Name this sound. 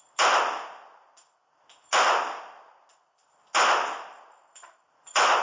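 pistol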